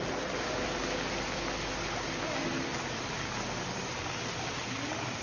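Steady rain falling onto a waterlogged road, an even hiss with no distinct splashes or knocks.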